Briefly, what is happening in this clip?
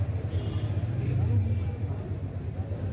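Steady low rumble of road traffic, with people talking indistinctly in the background.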